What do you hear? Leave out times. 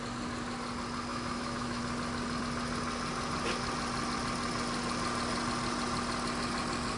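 Honda Accord 3.0-litre VTEC V6 engine idling steadily.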